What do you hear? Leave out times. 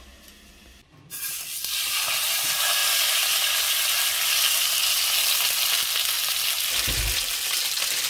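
Hanwoo striploin steak sizzling loudly as it sears in a hot frying pan.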